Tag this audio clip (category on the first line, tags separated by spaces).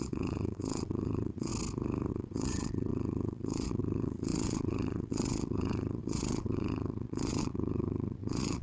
Sound effects > Animals
Cat Animal Sleep